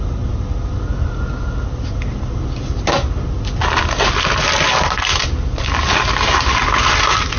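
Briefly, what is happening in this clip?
Clear plastic zip-lock bag of nail rhinestones crinkling as it is handled.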